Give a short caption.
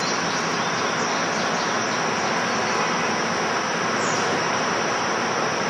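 Crickets chirring in a steady, high-pitched, unbroken trill.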